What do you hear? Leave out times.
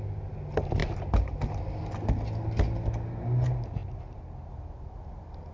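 A walleye being unhooked and handled over a landing net: a run of sharp clicks, knocks and rattles from the lure, net and fish, heard over a steady low rumble.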